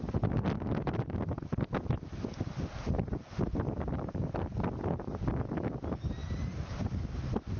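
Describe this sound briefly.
Rushing water of a shallow, rocky mountain river running over rapids, with wind buffeting the microphone in gusts.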